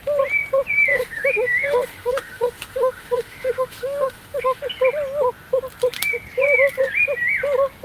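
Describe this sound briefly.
Animal calls.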